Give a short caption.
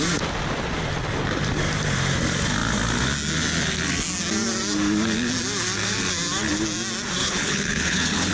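Dirt bike engine revving hard under race acceleration, its pitch climbing and dropping again and again as it shifts through the gears, over a steady rushing noise. The sound jumps abruptly a few times where the footage is cut.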